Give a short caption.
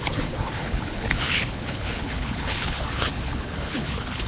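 Steady, high-pitched chorus of insects that runs on without a break, with a few faint knocks now and then.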